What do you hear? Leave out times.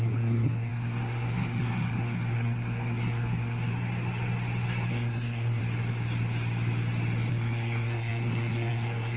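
New Holland 1545 combine harvester running steadily as it harvests rice: a loud, even engine hum with the machine's workings.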